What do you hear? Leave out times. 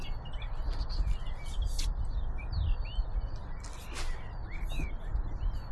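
Small birds chirping and calling in many quick, short chirps that rise and fall, over a steady low rumble, with a few sharp clicks.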